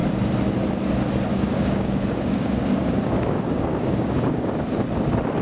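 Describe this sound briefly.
Old combine harvesting corn: engine and machinery running steadily, a constant low hum under a loud, even rushing noise.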